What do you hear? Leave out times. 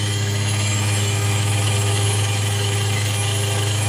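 CNC router spindle running at high speed while its small engraving bit mills a pattern into a thin metal sheet.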